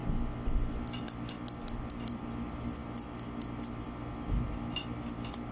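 Light clicks and taps of fingernails on a small toy nail polish bottle as it is turned in the hands, coming in quick runs, with a couple of soft handling bumps.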